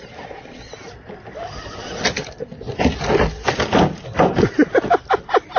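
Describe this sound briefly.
Electric motors and gearboxes of RC rock crawlers whining as the throttle rises and falls while they climb rocks, with tyres scraping and knocking on stone.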